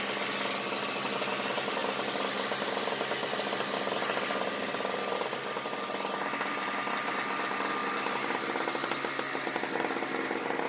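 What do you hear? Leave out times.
Craftsman 5 HP two-stroke snow blower engine being cranked on a cold start, choke off and primed with three presses.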